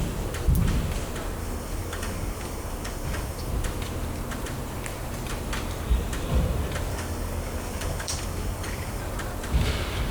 Ziherlova ulica, Ljubljana - gymnasium, night ambience
in front of the sports hall / gymnasium at Ziherlova ulica, late evening.
(Sony PCM D50, DPA4060)
Ljubljana, Slovenia, 5 November 2012